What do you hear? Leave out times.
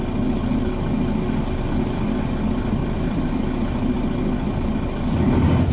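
Interior cabin noise of a city bus on the move: a steady low engine and road rumble.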